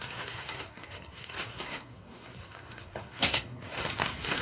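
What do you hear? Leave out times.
Plastic courier mailer bag crinkling and rustling as it is cut open with scissors and handled, with many small crackles and snips.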